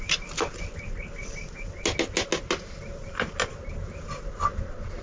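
Metal ladle clinking against a metal cooking pot while spaghetti is stirred and tossed: a string of sharp clinks, a quick run of five in the middle, and a louder clatter just before the end. A faint, rapid chirping runs underneath for the first few seconds.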